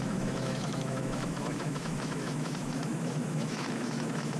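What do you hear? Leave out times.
Footsteps and rustling as a player moves through undergrowth: a run of irregular light clicks and crackles.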